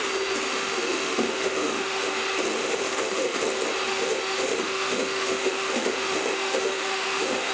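Electric hand mixer running steadily with a constant motor hum, its beaters whipping egg whites into meringue in a stainless steel bowl.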